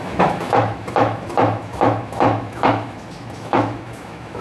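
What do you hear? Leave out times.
Cleaver chopping a bitter melon into slices on a wooden cutting board.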